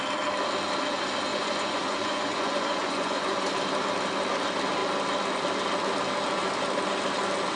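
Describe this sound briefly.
Metal lathe running under cut, boring out the bore of a four-jaw chuck's backing plate: a steady machine hum with a constant cutting hiss.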